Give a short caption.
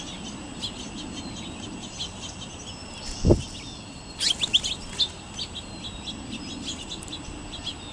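Songbirds chirping with short, scattered calls.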